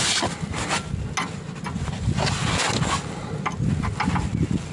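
A 13 mm wrench turning the steering tie rod of a Renault Scenic 2 to adjust the front wheel's toe: irregular metallic clicks and short scrapes as the wrench works and is reset on the rod.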